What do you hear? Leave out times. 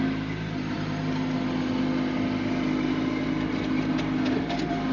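Chainsaw cutting through an oak log.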